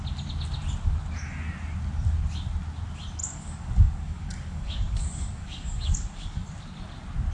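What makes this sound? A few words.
bird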